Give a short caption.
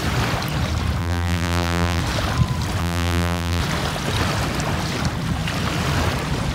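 Small waves on the bay washing against a sandy shore.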